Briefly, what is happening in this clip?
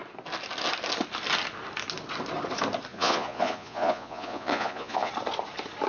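Packaging crinkling and rustling in gloved hands as a boxed car part is unwrapped.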